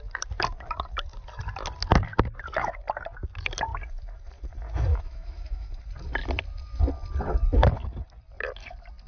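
Seawater sloshing and gurgling around an action camera dipped at and below the surface, with irregular splashes and drips.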